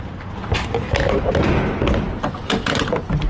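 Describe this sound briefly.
Sharp clicks and knocks of a diesel pump nozzle and the truck's fuel-filler caps and door being handled during refuelling.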